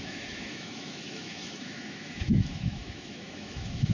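Steady outdoor hiss with a short low buffet of wind on the microphone about two and a half seconds in.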